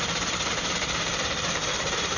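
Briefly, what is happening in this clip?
Antique steam traction engine running steadily under load, driving a generator through a long flat belt: a constant, loud mechanical running noise.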